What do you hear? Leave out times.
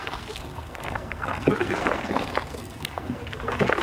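Canoe paddles dipping and pulling through river water, a short splash with each of several strokes, over a steady rush of moving water.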